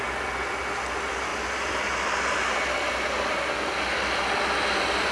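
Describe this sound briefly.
Steady outdoor background noise.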